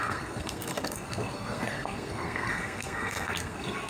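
Thick butter chicken gravy simmering in a kadai, with faint scattered pops and ticks as fresh cream is poured in.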